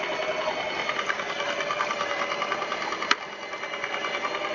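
Tefal Juiceo ZC150 slow juicer running steadily, its motor and auger pressing fruit and vegetables into juice and pulp, with a single sharp click about three seconds in.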